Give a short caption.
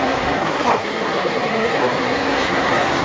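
1996 Scania CN113ALB articulated city bus heard from inside: its engine runs and pulls away, the note rising and falling through the gears.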